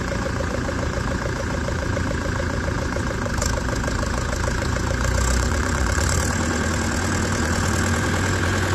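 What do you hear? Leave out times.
Diesel engines of a Mahindra 675 DI tractor and a JCB backhoe running steadily while the backhoe works to free the stuck tractor from deep mud.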